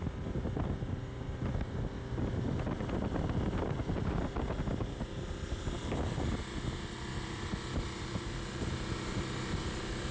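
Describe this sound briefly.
BMW M57 three-litre straight-six turbo diesel running hard in an open speedboat engine bay.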